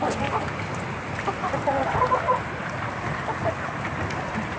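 Chickens clucking faintly, with scattered soft clucks that are busiest about two seconds in. A short sharp click sounds at the very start.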